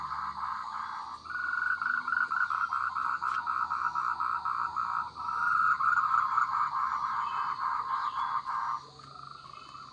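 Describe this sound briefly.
Moltrecht's tree frogs calling: loud, rapid rattling pulse trains from several frogs overlapping.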